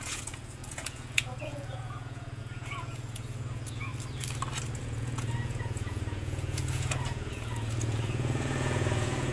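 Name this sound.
plastic strip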